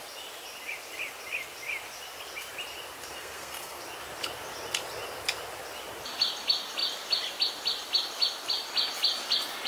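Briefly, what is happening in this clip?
Bird calls over quiet outdoor ambience.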